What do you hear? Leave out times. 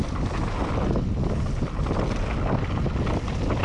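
Wind buffeting the microphone during a fast mountain-bike descent, over a continuous rumble and rattle of the bike's tyres running on the dirt trail.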